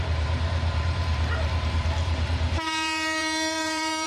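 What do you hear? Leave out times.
Diesel locomotive's air horn sounding two pairs of long steady blasts.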